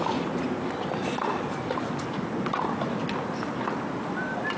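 Tennis ball struck by a racket on a hard court: three sharp pops about a second and a half apart, with lighter knocks of the ball bouncing in between.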